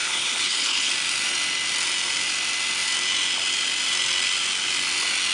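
Thomas and Friends Kids Spinbrush, a battery-powered spinning toothbrush, running steadily in a child's mouth while his teeth are brushed: a continuous high-pitched whir.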